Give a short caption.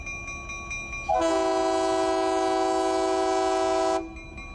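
EMD GP9R diesel locomotive blowing its air horn for a grade crossing: four blasts.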